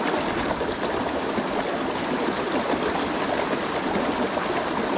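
Shallow rocky stream running over stones and small riffles: a loud, steady rush of water.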